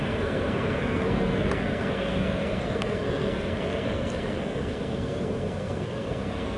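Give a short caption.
Embraer ERJ-195LR jet engines running steadily.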